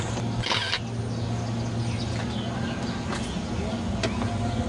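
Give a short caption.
Steady low hum of street traffic with faint, scattered bird chirps.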